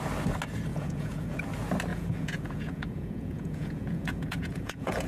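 Sharp plastic clicks and rattles of a power window master switch being handled and its wiring connector plugged in, over a steady low hum. The loudest clicks come just after the start, about half a second in and about four and a half seconds in.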